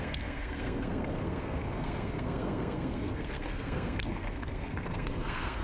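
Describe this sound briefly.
Wind rushing over an action camera's microphone together with knobby mountain-bike tyres rolling over a dirt singletrack, a steady rough noise as the e-bike runs along the trail.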